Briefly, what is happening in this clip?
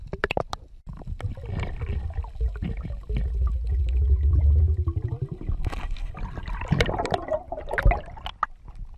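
Underwater bubbling and rushing water heard on a diving camera's microphone, in two long spells with quieter stretches between, with a few sharp knocks.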